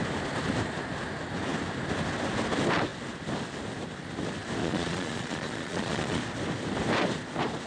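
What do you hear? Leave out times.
Wind rushing over the microphone of a rider on a moving Suzuki scooter, mixed with the scooter's running engine and road noise. It stays steady, with a few brief louder gusts.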